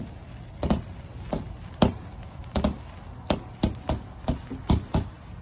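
A consumer aerial firework firing a string of sharp pops, about fifteen at uneven intervals, coming faster in the second half, each with a short ring.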